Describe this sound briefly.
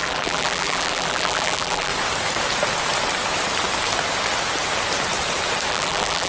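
Steady rain falling: a dense, even patter with a few sharper, louder drop ticks scattered through it.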